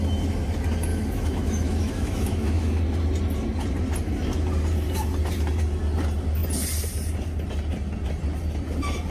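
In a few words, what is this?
freight train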